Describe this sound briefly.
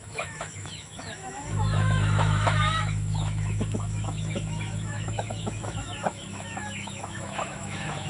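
A flock of chickens clucking as they peck at cut grass.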